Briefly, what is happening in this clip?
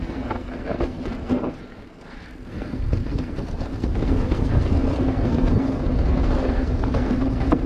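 Mountain bike rolling fast down a dry dirt trail: continuous tyre, trail and wind noise on the bike-mounted microphone.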